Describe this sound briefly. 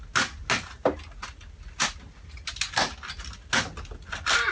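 Nerf blasters firing foam darts: about a dozen sharp, irregular clacks and pops.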